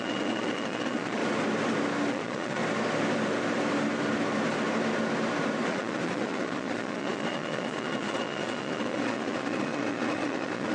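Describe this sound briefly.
Inside a 2008 Alstom R160A-2 subway car: the steady, loud rumble and hum of the train.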